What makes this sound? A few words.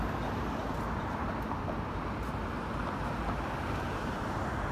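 road traffic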